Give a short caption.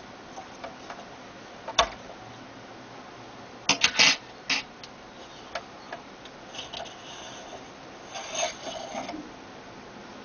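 Scattered sharp clicks and knocks of hard plastic parts handled by hand, as the bobbin is taken off the flyer of an electric spinning wheel and set down.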